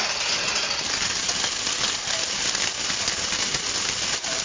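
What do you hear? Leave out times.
Manual chain hoist worked by hand to lower a small car: the hand chain clinks and rattles through its wheel in quick metallic clicks.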